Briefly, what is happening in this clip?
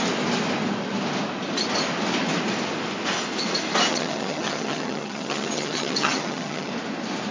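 BNSF freight train cars rolling past, wheels clicking irregularly over rail joints above a steady rumble.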